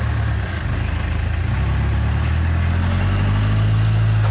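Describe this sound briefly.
Case 580M backhoe loader's diesel engine running under work, steady and loud.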